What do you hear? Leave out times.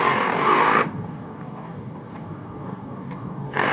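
Cordless DeWalt drill with a socket driving and tightening a nut and bolt on a steel cart frame.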